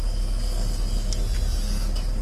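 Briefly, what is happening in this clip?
Steady low rumble with a faint steady hum above it.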